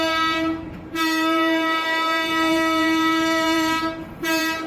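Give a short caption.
Diesel locomotive horn sounding long, long, short, long: the standard grade-crossing signal.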